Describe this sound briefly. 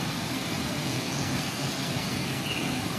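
Steady low outdoor background rumble.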